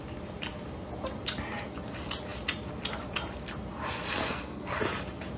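Close-miked chewing of stir-fried dried tofu and rice: scattered wet mouth clicks and smacks. There is a longer, breathy stretch of sound around three and a half to four and a half seconds in as another mouthful goes in.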